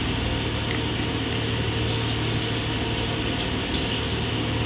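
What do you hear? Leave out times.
Hot oil sizzling and bubbling steadily around potato and onion pakoras deep-frying in a steel kadai, with a steady low hum underneath.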